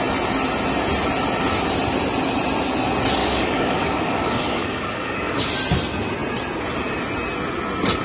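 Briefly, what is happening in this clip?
Toilet paper converting and packing line machinery running with a steady mechanical din.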